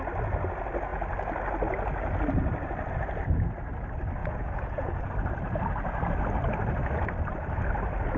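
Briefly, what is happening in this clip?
Underwater sound of the sea heard through a GoPro's waterproof housing while snorkeling: a steady, muffled rushing and gurgling of water.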